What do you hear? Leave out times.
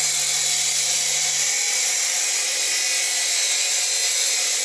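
Abrasive cut-off saw (chop saw) grinding through steel tubing: a steady, harsh high-pitched grind.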